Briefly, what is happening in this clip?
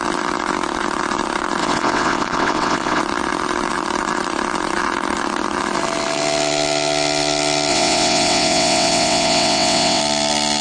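A small battery-powered DC motor spinning an off-centre weight buzzes as it shakes a scribble robot (a plastic body on marker-pen legs) across a whiteboard.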